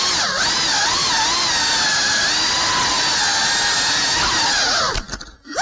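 FPV racing quadcopter's brushless motors and propellers whining, the pitch rising and falling as the throttle changes. Near the end the whine drops out for about half a second, the throttle briefly chopped, then it spools back up with a sharp rise in pitch.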